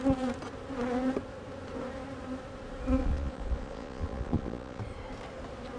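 Honey bees buzzing around an open hive in a steady hum, with bees passing close by now and then. A few light knocks as the hive and its cover are handled.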